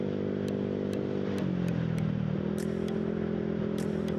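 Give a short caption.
Motor scooter engine running steadily while riding.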